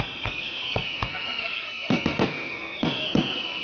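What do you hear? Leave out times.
Aerial fireworks display: a string of sharp bangs from bursting shells.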